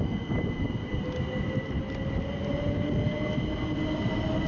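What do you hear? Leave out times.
Class 375 Electrostar electric multiple unit moving past on the platform road: its traction motors give a whine that rises steadily in pitch as it gathers speed, over a continuous rumble of wheels on rail, with a steady high hum above.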